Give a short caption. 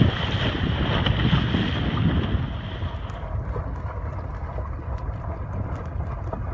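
Wind buffeting the microphone and water rushing past a small wooden sailboat under way in choppy water.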